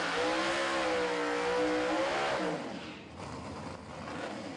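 Camaro drag car's V8 held at high revs during a burnout, with tyre noise underneath. About three seconds in, the revs are cut and the engine drops to a lower, rougher running.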